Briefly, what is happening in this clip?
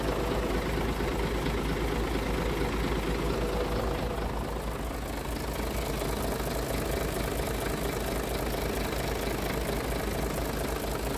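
Scania P-series truck's diesel engine idling.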